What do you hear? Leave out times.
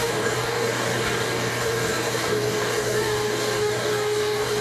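Bandsaw running and cutting a curve in a walnut frame piece, a steady hum under a whine that breaks off and returns several times as the wood is fed and turned through the blade.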